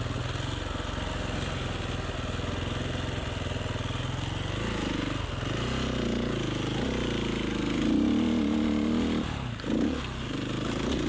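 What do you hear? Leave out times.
Enduro motorcycle engine running under way.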